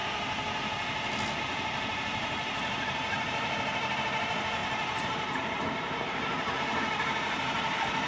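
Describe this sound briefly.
1932 Chevrolet truck's inline-six engine being cranked over by its starter.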